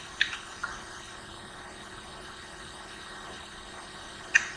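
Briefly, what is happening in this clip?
Steady background hiss with short, sharp computer-mouse clicks.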